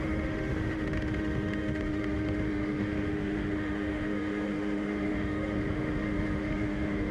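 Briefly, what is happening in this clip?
Yamaha RX King two-stroke single-cylinder motorcycle engine running hard at speed, with wind rush.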